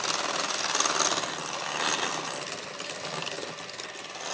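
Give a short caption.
Cordless KitchenAid electric hand mixer running steadily, its beaters creaming butter and brown sugar until light and fluffy.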